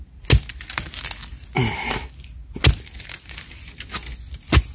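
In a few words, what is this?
bamboo shoot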